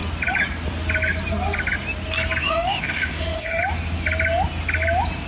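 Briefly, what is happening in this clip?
Rainforest dawn chorus.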